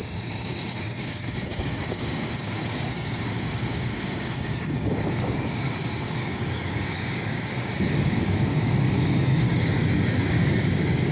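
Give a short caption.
GB Railfreight Class 66 diesel locomotive passing.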